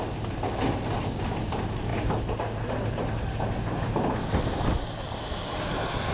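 Fire truck pump engine running with a steady low hum under a loud rushing hiss of water and a scattered crackle. The hiss turns brighter and higher about four and a half seconds in.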